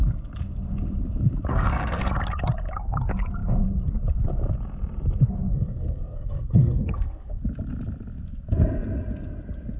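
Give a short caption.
Water sloshing and gurgling around a camera moving in and out of the sea, with irregular louder splashing bursts.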